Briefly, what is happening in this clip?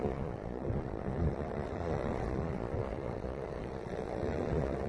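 Wind buffeting the microphone over the wash of waves on a sand-and-pebble lakeshore.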